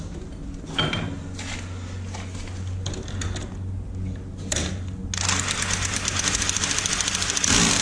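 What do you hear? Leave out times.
A hammer strikes about eight quick, loud blows at a mounting point of a plastic ventilation plenum box.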